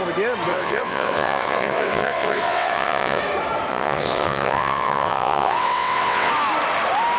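Basketball dribbled on a hardwood gym floor, with the shouts and chatter of a gym crowd throughout; the crowd's yelling grows louder in the second half.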